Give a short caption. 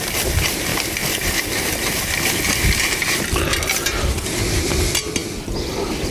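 Gloved hands scraping and crumbling dry dirt and grass at a trap bed: a steady gritty rustle with many small clicks. Low wind rumble on the microphone runs underneath.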